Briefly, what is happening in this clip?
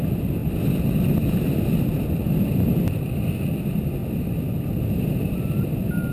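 Steady rush of airflow buffeting the microphone of a camera on a hang glider in flight.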